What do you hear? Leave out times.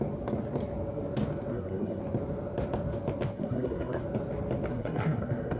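Screwdriver working a terminal screw on a small DC circuit breaker to clamp a wire's crimp terminal, making scattered small clicks and ticks. A steady hum runs underneath.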